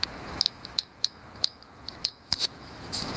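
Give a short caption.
A run of sharp, irregularly spaced clicks, about fifteen in all, over a faint high-pitched hum.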